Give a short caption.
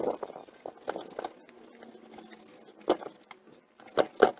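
A scouring pad and cloth rag being scrubbed and wiped over the dirty metal casing of a Honda P50 moped engine. The sound comes in irregular bursts of scratchy rubbing with a few sharp clicks and knocks.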